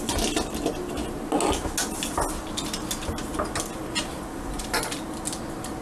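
Plastic Transformers Optimus Prime figure being handled and set upright on a tabletop: faint, scattered light clicks and taps of plastic parts, thinning out after about five seconds.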